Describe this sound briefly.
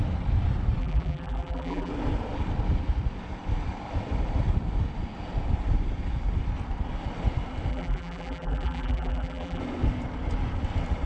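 Wind buffeting the microphone over a motorcycle engine while riding an adventure motorcycle.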